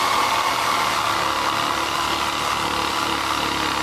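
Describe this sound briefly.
Corded reciprocating saw running continuously, its wood/demolition blade sawing through thick bush roots down in the soil.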